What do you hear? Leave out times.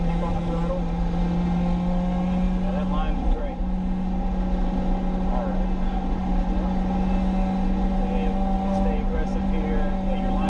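Acura RSX Type-S's K20 2.0-litre four-cylinder engine heard from inside the cabin under track driving. It holds steady.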